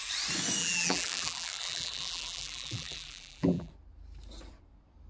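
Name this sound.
screw gun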